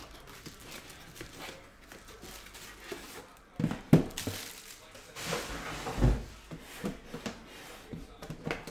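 Trading-card packaging being handled on a table: plastic shrink wrap crinkling, and a card box and metal tin knocking and clattering. There are a few louder knocks about halfway through, then a low thump.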